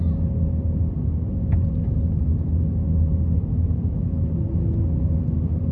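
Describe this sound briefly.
Interior cabin noise of an Airbus A320 airliner heard from a window seat: a steady low rumble of engines and cabin air, with an evenly pulsing hum above it.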